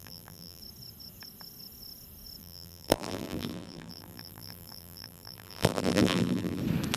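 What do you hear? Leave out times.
War Zone sky shot aerial firework cake firing: a few faint pops.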